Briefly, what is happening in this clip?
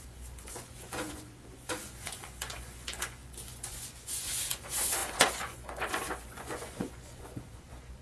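Irregular small clicks, taps and rustles of objects being handled, over a steady low room hum.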